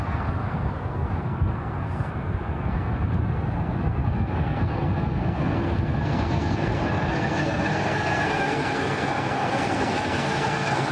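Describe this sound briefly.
A BNSF double-stack intermodal freight train passing.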